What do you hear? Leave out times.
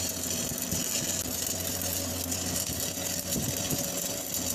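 Shielded metal arc (stick) welding arc crackling steadily while laying the capping pass on a 10-inch carbon steel pipe, over a steady low engine-like hum of running machinery.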